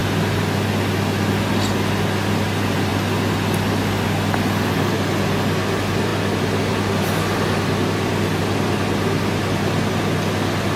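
Steady low hum with several fixed tones over an even hiss, unchanging throughout, with a few very faint ticks.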